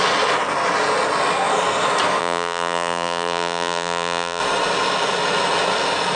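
Handheld gas torch burning with a steady hiss while its flame heats an aluminium engine case half, so that the chilled main bearings will drop in.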